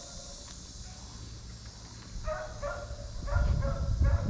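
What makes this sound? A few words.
dog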